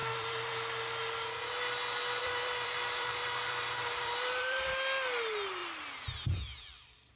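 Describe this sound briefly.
Dremel rotary tool with a small buffing wheel, polishing a cast-aluminium rocker box coated in metal polish. It spins up to a steady high whine, and the pitch sags a few times as the wheel is pressed into the metal.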